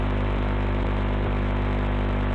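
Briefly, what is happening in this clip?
A steady, many-toned electrical buzz that does not change in pitch or loudness, carried on the audio of an analog FPV video feed while the quadcopter sits still on the ground.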